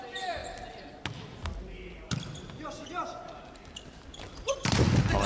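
Volleyball bounced a few times on the court floor before the serve, under faint arena crowd voices. About five seconds in comes a sharp, loud smack of the ball being struck, followed by crowd noise.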